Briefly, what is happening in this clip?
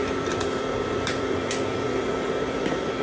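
Induction cooktop running under a pan as the oil heats: a steady electrical hum with a high whine and cooling-fan noise.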